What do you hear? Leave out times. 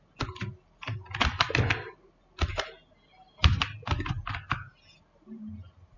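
Typing on a computer keyboard.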